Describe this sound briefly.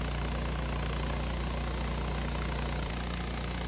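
Wood-Mizer LT15 portable band sawmill running steadily, its band blade sawing lengthwise through a sugar pine cant.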